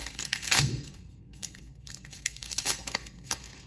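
Foil wrapper of a football trading-card pack crinkling and tearing as it is opened and the cards are pulled out. Sharp crackles, loudest just before a second in, then sparse crackles that thin out after about three and a half seconds.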